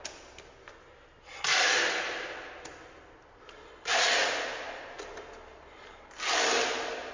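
Metal putty knife scraping and spreading wet tile adhesive in three strokes about two seconds apart. Each stroke starts sharply and fades over about a second, with small clicks between them.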